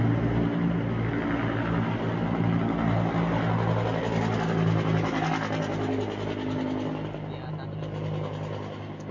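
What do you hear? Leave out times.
A running engine.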